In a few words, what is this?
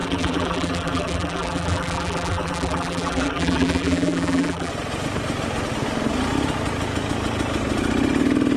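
motorcycle engine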